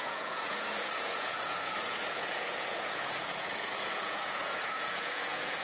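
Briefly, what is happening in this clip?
Several demolition derby cars' engines running and revving at once in a dense, steady din, with a couple of brief sharp knocks from cars ramming each other.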